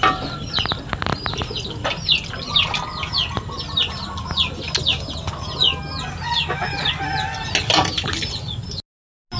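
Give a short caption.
Chickens calling nearby.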